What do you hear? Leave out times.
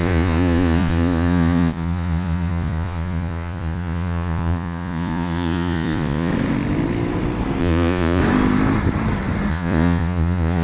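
Single-cylinder four-stroke dirt bike engine running under way, its note rising and falling repeatedly as the throttle opens and closes through the ride.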